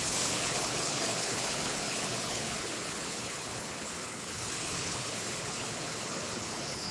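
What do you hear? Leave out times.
Steady rushing noise, even and unbroken, with no distinct shot or impact standing out.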